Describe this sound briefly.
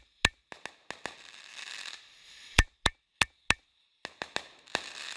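A firework cake firing.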